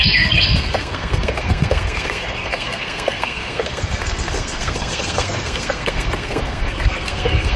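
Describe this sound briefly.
Birds chirping by a pond over low, steady outdoor noise.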